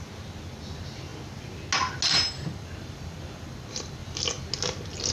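Metal teaspoon clinking against a stainless steel mixing bowl while adding salt: two sharp clinks about two seconds in, then a run of lighter clicks and scrapes.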